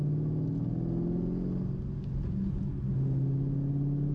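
2015 Chevrolet Camaro SS's 6.2-litre V8 pulling under acceleration, heard inside the cabin over road rumble. Its pitch climbs, drops briefly about halfway through, then picks up again.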